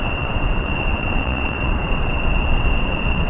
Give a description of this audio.
At Albertov, just behind the Church of St. Apollinaire is long staircase downwards the Studničkova street, where you can find areal of the hospital and other Charles University buildings. The Botanic garden is very close from there. This place is very quiet and beautiful during summer evenings and nights. Along the staircase are small shrubs and benches. You can meet there just loud crickets and very silent lovers during the August. Memories of the summer night and the chorus of crickets.